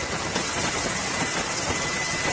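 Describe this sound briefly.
Steady engine-like drone mixed with hiss, even in level throughout, with faint thin high tones running through it.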